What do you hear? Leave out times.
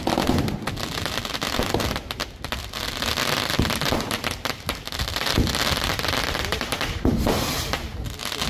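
Aerial fireworks going off one after another.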